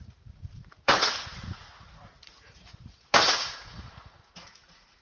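Two pistol shots about two seconds apart, each followed by a fading echo.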